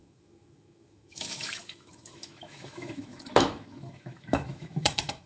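Water from a kitchen tap running and splashing into the sink on and off, around a stainless steel mesh strainer. Several sharp knocks come in the second half.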